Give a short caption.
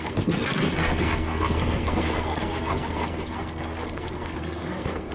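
A hooked bass being fought on a baitcasting rod and reel.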